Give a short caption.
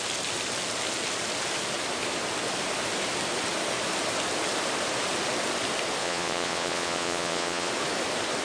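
Water falling beneath a water-powered sawmill and splashing onto rocks: a steady, continuous rush.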